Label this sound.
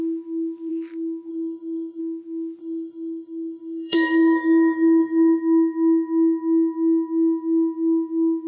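singing bowl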